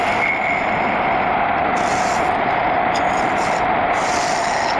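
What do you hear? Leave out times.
Turning chisel cutting into a wooden bowl spinning on a homemade belt-driven wood lathe: a continuous rasping scrape of the tool on the wood with a steady tone running under it.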